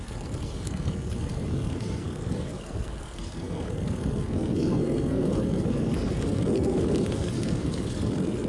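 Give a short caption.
Wind rumbling on the camera microphone together with tyre noise on a rough asphalt lane during a ride.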